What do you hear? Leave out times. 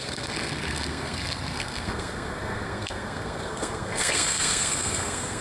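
Casting and reeling with a baitcasting rod and reel.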